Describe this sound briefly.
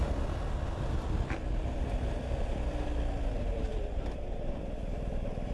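BMW R1250 GS boxer-twin engine at low riding speed, its pitch rising and falling as the throttle is opened and closed, over steady wind rumble on the microphone.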